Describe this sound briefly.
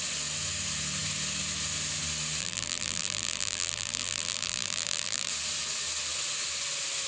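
Electric angle grinder running steadily at full speed with a high whine, grinding PVC pipe.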